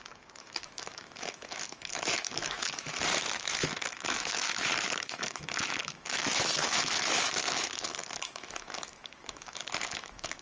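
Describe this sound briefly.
Thin clear plastic sample packaging crinkling as it is handled and turned over in the hands. It comes in several bouts with quieter gaps between them.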